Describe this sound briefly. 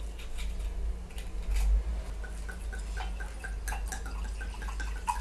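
A bottle cap twisted open with a sharp click and some rustling of a plastic bag.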